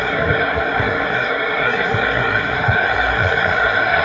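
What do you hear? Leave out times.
A fan running with a steady hum carrying several held tones, loud against the voice, with faint low thumps now and then.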